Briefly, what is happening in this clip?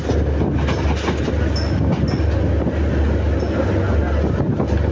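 Passenger train running along the track, heard from an open carriage doorway: a steady rattle and rumble of the wheels on the rails with irregular clickety-clack over the joints.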